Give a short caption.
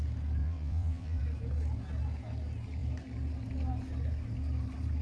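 Deep, steady engine hum from a large high-speed catamaran ferry moored at the pier.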